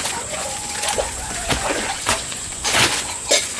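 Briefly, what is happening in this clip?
Grass and weeds being pulled up by hand.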